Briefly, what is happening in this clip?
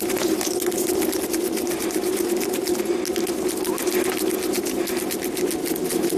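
Screwdriver backing out the screws that hold the bearing plate on a furnace draft inducer motor.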